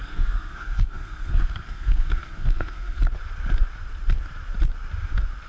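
Footsteps of the person carrying the camera, walking on grass at about two steps a second, each footfall a dull thump, over a low rumble of wind on the microphone.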